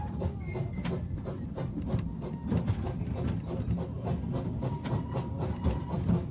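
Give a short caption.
Light railway train in motion, heard from an open passenger wagon: a steady low rumble with rapid clicking and rattling of wheels over the rail joints.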